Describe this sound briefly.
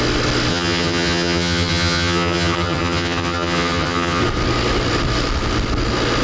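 Scooter engine running steadily while riding, its note shifting a few times as the throttle changes, with wind rumbling on the microphone.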